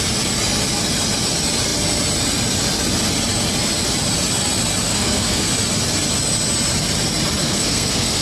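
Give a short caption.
Hermle C40U 5-axis CNC machining center running: a steady rushing noise with a thin, constant high whine over it.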